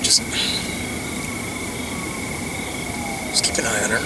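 Steady high-pitched trill of night crickets. A person whispers softly over it, once about a third of a second in and again near the end.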